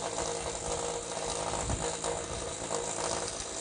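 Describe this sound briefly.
Milwaukee M12 Fuel Hatchet cordless pruning saw, its battery-powered motor driving an Oregon 14-inch bar and chain, running continuously as it cuts slowly down through a weathered 2x6 board, throwing wood chips.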